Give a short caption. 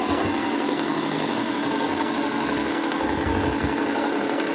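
Radio-controlled model tugboat's motor running with a steady hum.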